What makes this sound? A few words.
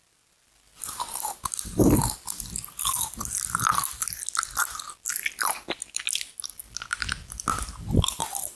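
box and wrapper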